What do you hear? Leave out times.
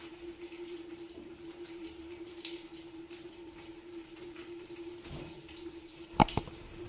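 Soft scraping and handling of plastic PVC pipe pieces being fitted against a PVC door, over a steady low hum.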